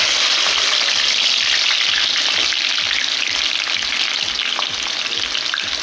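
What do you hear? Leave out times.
Chopped onions dropped into hot ghee in a karahi, frying with a loud sizzle that starts suddenly and eases slightly as it goes on.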